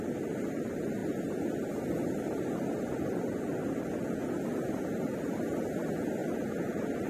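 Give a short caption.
Ocean surf breaking on the shore.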